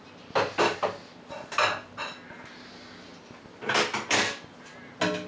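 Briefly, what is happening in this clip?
Ceramic plates, cookware and cutlery clinking and knocking against a stainless-steel counter and stovetop.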